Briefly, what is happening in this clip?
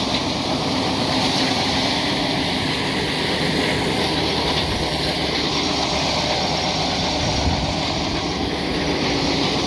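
Horse-powered corn sheller running steadily as it shells ear corn: a continuous mechanical clatter and rattle, with shelled kernels pouring into a wooden wagon box.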